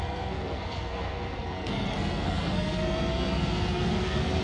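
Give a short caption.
Irisbus Cityclass CNG city bus heard from inside while under way: a steady low engine and road rumble, with whining tones that rise and fall in pitch several times as the bus speeds up and slows.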